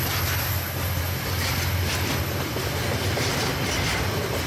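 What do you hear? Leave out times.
KiwiRail DFB-class diesel-electric locomotive running under load as it approaches and passes.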